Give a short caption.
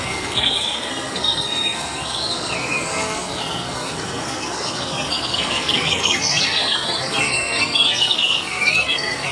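Several songbirds singing and chirping at once over a steady rushing background.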